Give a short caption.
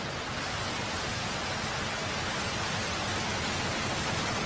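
Falcon 9 first stage's nine Merlin 1D engines firing at ignition and liftoff: a loud, dense rush of rocket noise that comes on suddenly and holds steady as the rocket climbs.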